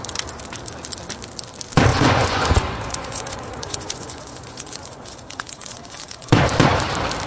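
Fireworks bursting: a pair of loud bangs a little over one and a half seconds in and another pair near the end, each fading out in a long echo, with faint crackles in between.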